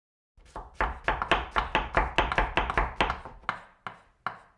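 Knife chopping quickly on a cutting board: a rapid, even run of sharp strokes, about five a second, beginning about half a second in and breaking briefly near the end.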